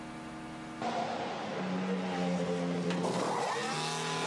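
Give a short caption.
Formula 1 car's turbo V6 engine in the pit lane: a steady note on the pit-lane speed limiter whose pitch swoops down and climbs again several times as the car slows into its box and pulls away.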